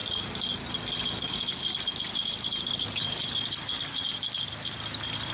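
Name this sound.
takoyaki griddle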